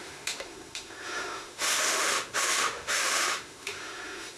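Three short rushes of breath blown through a cloth face mask across a flute, a little after the middle: only air noise and no note, because the mask blocks the airstream. A few faint clicks, likely the flute's keys, come and go around them.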